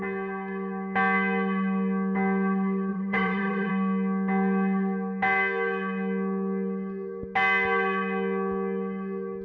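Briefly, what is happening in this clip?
A 580 kg church bell in G, cast in Midwolda in 1949 and hung on a crankshaft mounting, swinging and ringing steadily, heard close up in the bell chamber.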